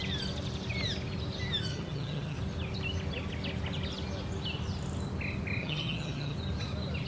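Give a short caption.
Several birds calling and singing.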